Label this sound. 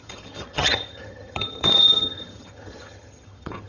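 mallet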